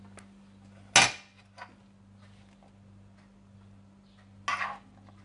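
A kitchen utensil knocks sharply against a dish about a second in, with a lighter tap just after and a short scrape near the end, as potato filling is spooned into samosa pastry; a faint steady hum runs underneath.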